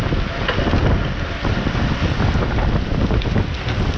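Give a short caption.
Wind buffeting the microphone and tyre rumble from a mountain bike rolling fast on a forest road, with scattered sharp clicks and rattles from the bike over bumps.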